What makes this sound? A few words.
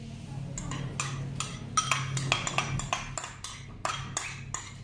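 spoon and bowl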